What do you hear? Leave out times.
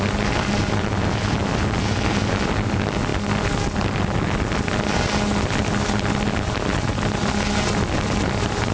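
DJI Phantom 2 quadcopter's propellers and motors buzzing steadily in flight, with wind noise on the microphone.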